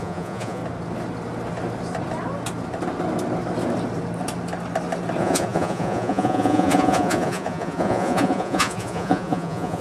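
Budd RDC diesel railcar heard from inside its cab while under way: a steady low engine drone with scattered sharp clicks from the running gear and track.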